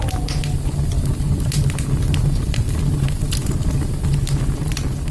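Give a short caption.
Wood fire burning in a fireplace: a steady low rumble of flames with frequent sharp crackles and pops from the logs.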